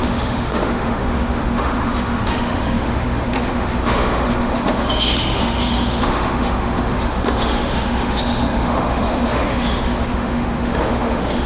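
Tennis rally on an indoor hard court: sharp pops of the ball off the strings and off the court, one every second or two, with sneakers squeaking on the court surface. A steady low hum runs underneath.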